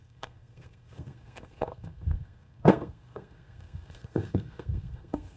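Cardboard box and packaging being handled: scattered light knocks and scrapes, with one sharper knock about two and a half seconds in.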